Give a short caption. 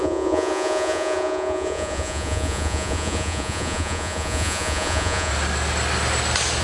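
Amtrak F59PHI diesel locomotive's air horn sounding a chord in three blasts.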